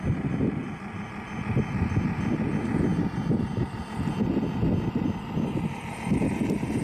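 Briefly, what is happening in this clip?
Wind buffeting the microphone in gusts.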